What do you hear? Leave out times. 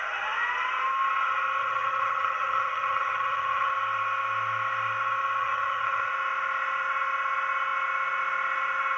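A model diesel locomotive's DCC sound decoder, through its small speaker, plays the engine start-up of the prototype Lion.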